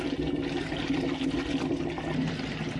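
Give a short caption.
Coffee, cocoa and whey liquid pouring in a continuous stream from a pot into a glass demijohn, splashing as the jar fills.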